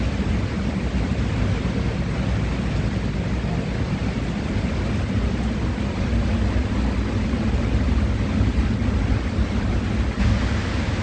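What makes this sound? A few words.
rain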